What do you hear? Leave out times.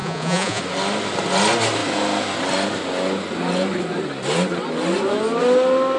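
Parade vehicle engines revving up and down.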